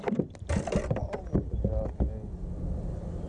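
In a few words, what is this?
boat motor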